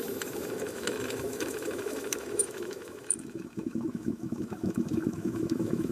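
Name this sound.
scuba bubbles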